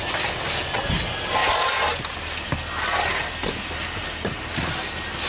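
Scattered light knocks and clicks of work on a tile roof, with a brief rushing scrape about one and a half seconds in and a fainter one about two and a half seconds in.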